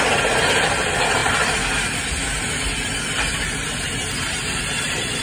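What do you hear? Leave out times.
Microwave oven running with tinfoil inside sparking and burning, heard through computer speakers: a steady hiss with a few sharp pops.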